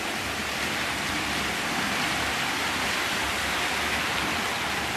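OO gauge model trains running on the layout's track: a steady whirring rush of wheels and small electric motors that grows slowly louder as the trains approach.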